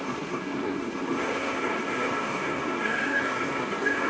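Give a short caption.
Recorded railroad sound from a model layout's ambient sound system, playing over the running of N-scale trains: a steady rumble.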